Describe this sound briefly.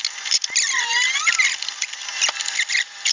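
Hand tools clicking and scraping on plastic parts in a car's engine bay, with short squeaks as the lubricated plastic pieces are pried and worked loose.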